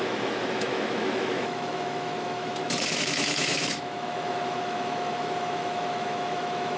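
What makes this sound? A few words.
teletype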